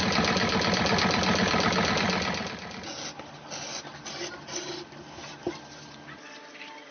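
A sewing machine runs fast and steadily for about two and a half seconds, then stops. After it, faint scratching and small clicks come from a hobby knife trimming a strip of leather against a steel ruler.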